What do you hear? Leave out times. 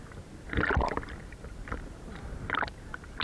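Small sea waves splashing and sloshing against a handheld camera held at the water surface.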